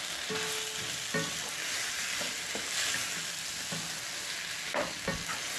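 Chicken and vegetables sizzling in a nonstick pan while being stirred, with a few knocks and scrapes of the spoon against the pan, the loudest about four and a half seconds in.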